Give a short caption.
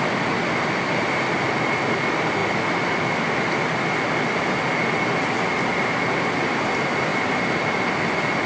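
Steady in-flight cabin noise of a Boeing 777-300ER at cruise.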